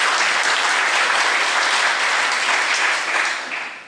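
An audience in a hall applauding, steady and loud, then dying away near the end.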